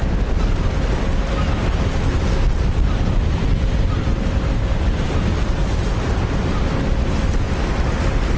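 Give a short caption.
Wind buffeting the microphone.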